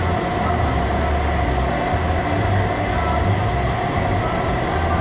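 Steady mechanical drone of a running motor: a low, uneven rumble under a constant hum.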